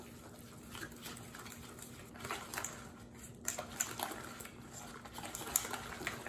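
Wire whisk beating a thick yogurt marinade in a stainless steel bowl: soft wet swishing with light clicks of the wires against the metal, turning to sharper taps near the end.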